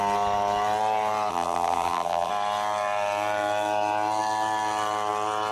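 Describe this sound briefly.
Stihl 070 two-stroke chainsaw running loud and steady at high revs.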